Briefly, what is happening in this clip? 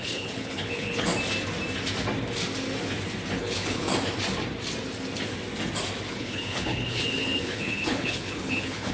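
Automatic paper plate (pattal-dona) making machine running: a steady hum under frequent irregular clacks and knocks, with occasional short high squeaks.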